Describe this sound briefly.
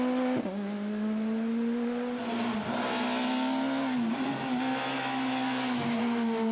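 Skoda Fabia S2000 rally car's two-litre four-cylinder engine revving hard and held high, dipping briefly and climbing again many times as it shifts and brakes for corners.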